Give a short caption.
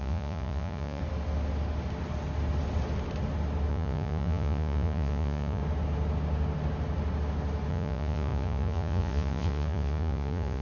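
Scania L94UB single-deck bus heard from inside the cabin while under way: a steady low engine drone whose tones shift in pitch with speed, over road and tyre noise.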